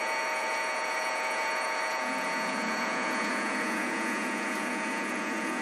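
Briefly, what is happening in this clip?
Model coal train running across a steel bridge: a steady whine of small locomotive motors and wheels rolling on the rails.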